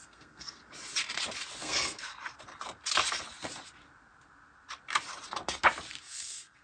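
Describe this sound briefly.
Paper planner pages being turned and pressed flat by hand: several soft swishes and rustles of paper.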